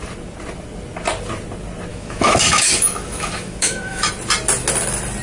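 Metal clinking and clattering as an office chair's chrome five-star base and casters are handled on a tile floor: a burst of clatter about halfway through, then scattered lighter clicks.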